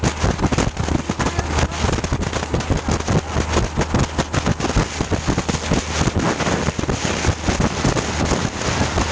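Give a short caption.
Motorboat running at speed with wind buffeting the microphone: a dense, continuous crackling rush over the steady low drone of the boat's motor.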